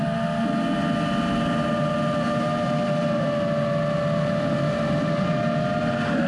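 FPV drone's electric motors and propellers whining steadily in cruising flight, several held tones over a rush of noise, the pitch shifting slightly near the end.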